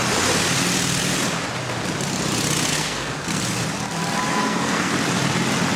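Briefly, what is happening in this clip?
Motorcycle engine running hard as it circles a Wall of Death's vertical wooden wall.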